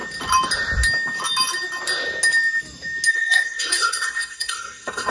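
Goats moving about on a slatted bamboo platform, their hooves making scattered clicks and knocks on the slats.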